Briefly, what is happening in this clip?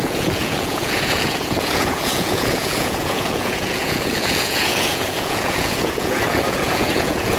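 Wind buffeting the microphone over the churning sea between a ship and a workboat lying alongside, with a boat's engine running underneath. The noise is steady, with no single strike or tone standing out.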